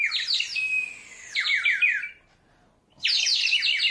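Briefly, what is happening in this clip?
Water-filled clay bird whistle blown in three bursts of fast, warbling, trilling chirps that mimic birdsong.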